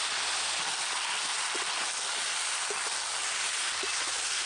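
Raw chicken pieces, rubbed with salt and turmeric, sizzling in hot oil with whole spices in a wok: a loud, steady frying hiss as the meat first hits the oil.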